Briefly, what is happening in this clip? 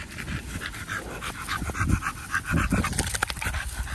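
A dog panting in quick irregular breaths.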